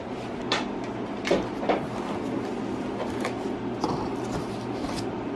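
Inflated plastic air-pillow packing crinkling as it is handled, with a few short sharp crackles and light knocks on the countertop, over a steady low hum.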